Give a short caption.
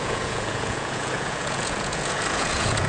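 Snowmobile engines running steadily.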